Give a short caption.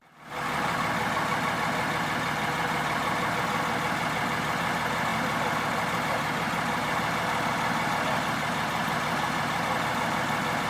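Diesel engine of a small Planet diesel shunting locomotive running steadily at a low, even speed.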